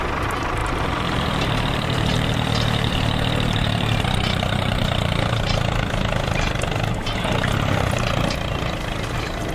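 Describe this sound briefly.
A tractor engine running steadily at idle.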